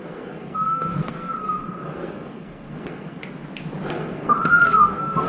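Long steady whistled notes, one about half a second in and another near the end, blown to a hunting dog working woodcock cover, with faint twig and brush clicks. A sharp bang comes at the very end.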